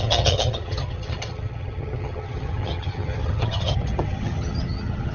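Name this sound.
ladder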